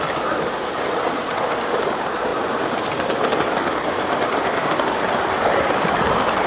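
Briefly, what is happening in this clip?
Live-steam gauge 1 model of a BR Standard Class 5 locomotive hauling coaches along garden railway track: a steady rattle of wheels on rail.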